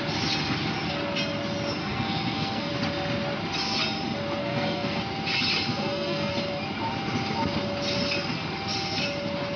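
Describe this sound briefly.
Passenger train coaches rolling steadily past through a level crossing, a continuous rumble of wheels on rail with repeated clacks over the rail joints. Over it, the crossing's warning alarm sounds a repeating two-tone chime.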